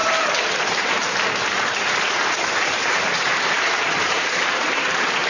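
Live theatre audience applauding steadily.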